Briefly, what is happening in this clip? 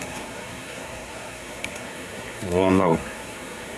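Low room hiss as the last of the beat fades out.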